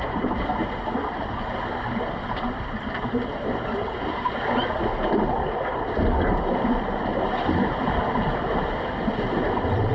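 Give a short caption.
Pool water heard underwater, churned by finned swimmers: a steady rushing, bubbling noise with a few scattered sharp clicks and knocks.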